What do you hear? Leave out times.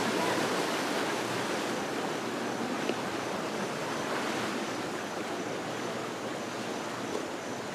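Steady rush of rough, churning canal water, with waves slapping and breaking around passing boats.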